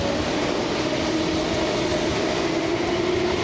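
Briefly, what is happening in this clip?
A JNR 489 series electric multiple unit runs past close by. Its motors whine in tones that rise slowly in pitch as it gathers speed.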